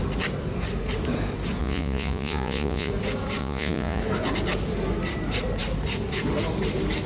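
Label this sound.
nail file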